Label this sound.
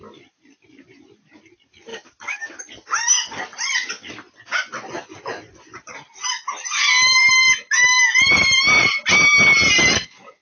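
piglet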